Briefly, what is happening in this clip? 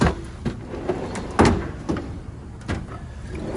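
Plastic tool case and tool box drawers being handled.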